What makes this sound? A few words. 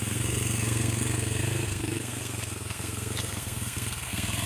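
motorcycle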